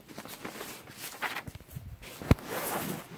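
Handling noise of a phone being set down and settled on a bed: rustling of fabric and bedding, with one sharp knock a little under two and a half seconds in, the loudest sound.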